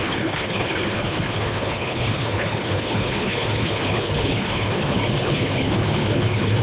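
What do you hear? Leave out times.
Butter sizzling as it melts and foams on a hot flat iron griddle pan: a steady hiss that slowly grows quieter.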